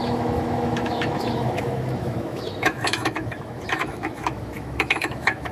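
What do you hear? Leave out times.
A ratchet wrench clicks in short, irregular runs as it tightens a hydraulic hose fitting on a mini excavator's boom.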